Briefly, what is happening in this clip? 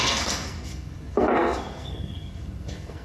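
A metal spatula scraping and clanking against a steel wok while vegetables are stir-fried. It comes as about a dozen uneven strokes, each with a short metallic ring.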